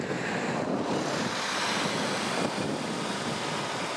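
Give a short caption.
Wind blowing across the microphone: a steady, unpitched rush that swells and eases a little as it gusts.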